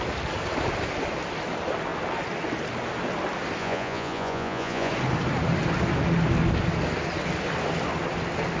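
Steady open-air ambience of wind and shallow lagoon water. A low, steady engine-like hum joins about halfway through.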